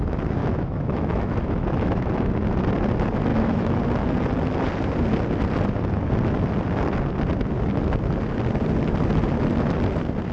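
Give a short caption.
Heavy wind noise buffeting the microphone of a camera on a Yamaha R1 sport bike at road speed, with the bike's inline-four engine running underneath.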